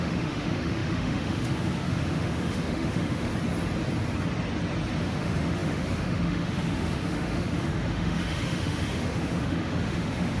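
Steady low mechanical hum that does not change, with a few faint clicks near the end.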